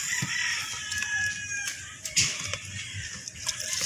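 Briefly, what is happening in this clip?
Birds calling in long, held calls.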